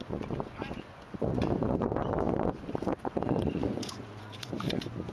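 Wind buffeting the microphone in a loud rumble for about two seconds near the middle, over faint distant voices.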